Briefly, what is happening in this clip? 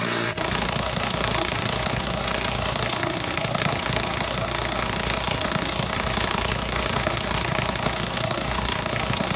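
Pressure washer running steadily while spraying water onto a rusty motorcycle gas tank.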